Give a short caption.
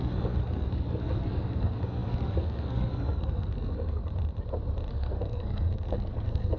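Diesel engine of a Toyota BJ40 4x4 running steadily under way, a low drone whose pitch drops and rises a few times as the revs change, over road and wind noise.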